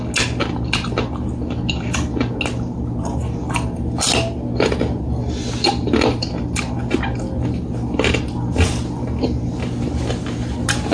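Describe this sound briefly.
A person biting into and chewing crisp slices of raw green mango, with irregular crunches all through.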